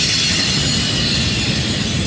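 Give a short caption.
CSX double-stack container train rolling past, its cars' wheels making a steady rumble on the rails.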